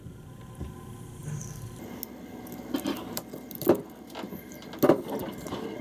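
Original protective paper being picked at with fingernails and peeled off the metal faceplate of an elevator call station, with irregular sharp crackles and scratching from about two seconds in. It is tearing away in pieces rather than one sheet, which the owner says is peeling off really terribly.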